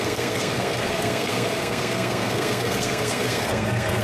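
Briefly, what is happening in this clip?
Hot oil bubbling and sizzling as battered chicken pieces deep-fry in a pot, with fine crackling ticks over a steady low hum.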